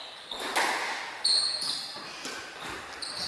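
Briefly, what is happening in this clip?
Squash rally: sharp smacks of the ball off racket and walls, a couple of them loud, with repeated short high squeaks of court shoes on the wooden floor.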